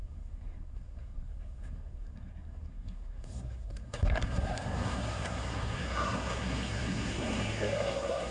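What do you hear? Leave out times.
Toyota LandCruiser 79 Series engine running low and steady as the truck rolls slowly into the workshop.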